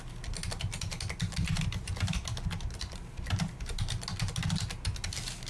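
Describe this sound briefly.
Typing on a computer keyboard: rapid runs of key clicks.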